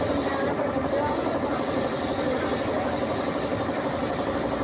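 Air compressor running steadily, feeding a gravity-feed paint spray gun, with a high air hiss that drops out briefly about a second in.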